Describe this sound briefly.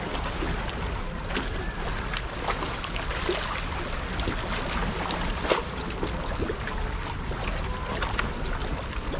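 Sea water washing steadily against a rocky shore, a constant rushing hiss.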